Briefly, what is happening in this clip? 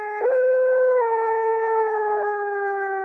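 Canine howl played as the fox's call: a long, steady howl that slides slowly down in pitch.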